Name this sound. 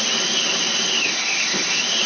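mist coolant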